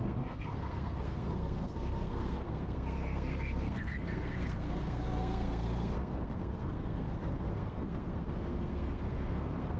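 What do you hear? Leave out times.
Rental SuperKart engine running hard, heard from on board the kart as it laps at about 60 km/h. The engine note holds steady, with small rises and dips in pitch.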